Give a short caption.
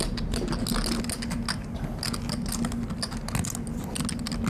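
Poker chips clicking as they are handled and riffled at the table: many light, irregular clicks, like typing, over a faint steady hum.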